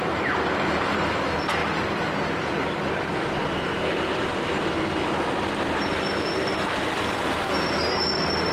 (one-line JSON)
{"title": "L'Aquila, San Bernardino-sagrato - 2017-05-29 05-S.Bernardino", "date": "2017-05-29 13:35:00", "latitude": "42.35", "longitude": "13.40", "altitude": "725", "timezone": "Europe/Rome"}